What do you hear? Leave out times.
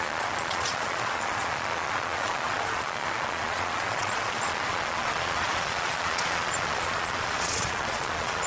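Steady outdoor hiss of open-air ambience, with a few faint, short clicks and rustles.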